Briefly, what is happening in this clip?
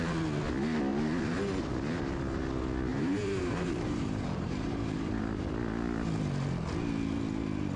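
Yamaha YZ250F four-stroke single-cylinder motocross engine revving up and down over and over as the throttle is opened and shut through the gears.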